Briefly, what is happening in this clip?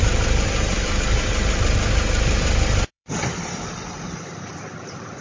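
Safari vehicle's engine idling with a steady low rumble.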